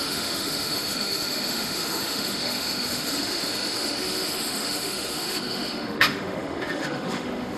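Handheld fiber laser welder running a weld along a sheet-metal corner seam: a steady, even machine noise with a faint high whine. A single sharp click comes about six seconds in.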